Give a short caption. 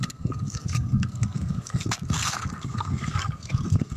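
Sea water sloshing and trickling, irregular and continuous, with a faint steady high tone underneath.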